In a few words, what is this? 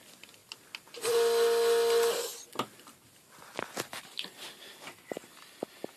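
desoldering pump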